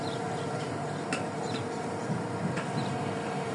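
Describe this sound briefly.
Steady hum of a fishing vessel's machinery.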